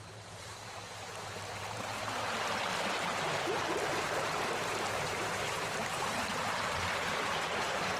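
Surf washing up a sandy beach: a hissing wash of breaking foam that fades in and swells twice, about three seconds in and again near eight seconds.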